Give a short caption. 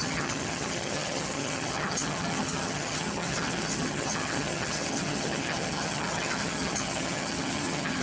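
Kobelco SK200 hydraulic excavator's diesel engine running as the bucket digs rocks from the riverbed, with rocks scraping and knocking against the steel bucket several times, over a steady rush of river water.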